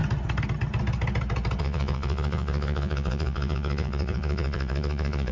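A 2021 Indian Chieftain's air-cooled V-twin idling right after starting. It is loudest as it catches and settles within the first second into a steady, even, low-pitched idle.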